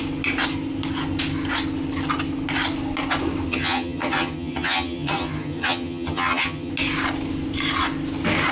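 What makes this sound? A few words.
stirring pan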